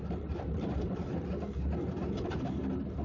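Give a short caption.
Off-road 4x4's engine running steadily as it drives over a rough dirt track, with frequent rattles and knocks from the body and chassis over the bumps.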